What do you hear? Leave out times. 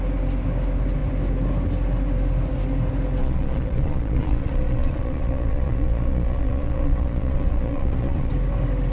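Farm tractor engine running steadily at working speed, heard from inside the cab.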